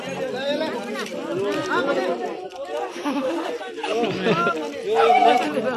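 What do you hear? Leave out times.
Crowd chatter: many people talking at once in overlapping conversations.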